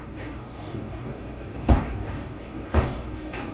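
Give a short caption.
A brief loud rustle.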